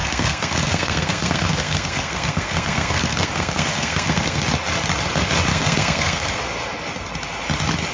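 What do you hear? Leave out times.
TNT Fireworks Red Hot Fountain, a ground fountain firework, burning.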